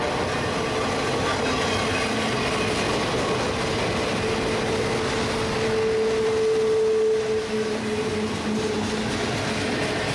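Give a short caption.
CSX intermodal train's container well cars rolling past on a curve: a steady rumble and clatter of wheels on the rails.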